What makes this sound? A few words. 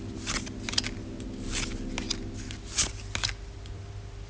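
trading cards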